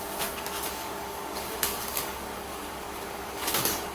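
Plastic bag of flour being handled and opened by hand: scattered crinkles and rustles, with a denser burst of crinkling near the end, over a faint steady hum.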